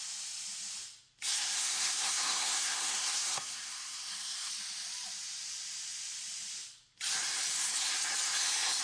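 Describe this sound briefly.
CNC plasma cutter torch hissing as it cuts metal sheet.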